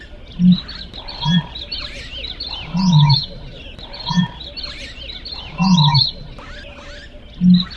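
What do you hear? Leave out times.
Masai ostrich booming.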